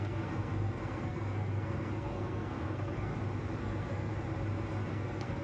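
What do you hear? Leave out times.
Steady low mechanical hum with a hiss over it, unchanging throughout.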